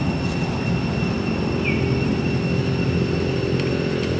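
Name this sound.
vehicle engine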